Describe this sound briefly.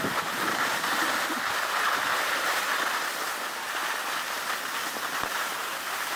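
Steady rushing hiss of skis sliding over packed snow, mixed with wind buffeting the microphone as the camera moves downhill.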